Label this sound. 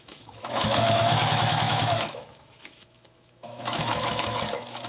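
sewing machine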